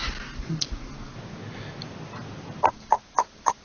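Four quick knocks on a door, evenly spaced and about a third of a second apart, coming near the end.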